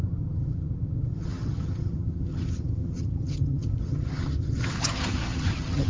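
A steady low rumble, with a few short clicks and rustles in the middle as a fishing rod and spinning reel are handled.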